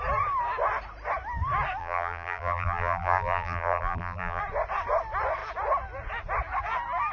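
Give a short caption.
A hitched team of sled dogs barking, yipping and whining all at once in a continuous overlapping chorus of high wavering cries and short sharp yelps, the excited clamour of sled dogs on the line before a run.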